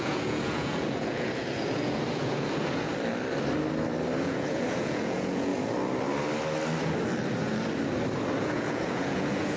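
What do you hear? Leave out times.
A pack of dirt-track racing motorcycles lapping a tight indoor flat track, several engines overlapping and revving up and down without a break, inside a large arched hall.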